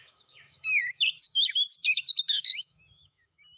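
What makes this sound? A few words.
magpie-robin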